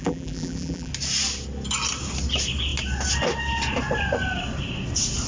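A chicken calling in the background, a drawn-out, slightly falling call a little past the middle, with two sharp clicks from wires and tools being handled on the bench.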